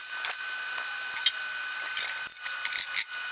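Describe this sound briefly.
Metal clanks, taps and clicks from dismantling an old AEG drill press head.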